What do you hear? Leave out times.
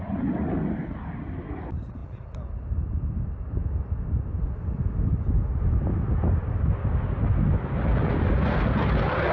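Fighter jet engine noise.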